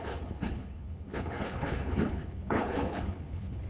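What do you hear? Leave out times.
Cleaver cutting raw meat on a wooden cutting board.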